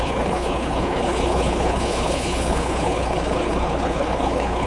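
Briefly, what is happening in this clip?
Scania coal-hauling truck's diesel engine running steadily as its side-tipping trailer is raised to dump its load.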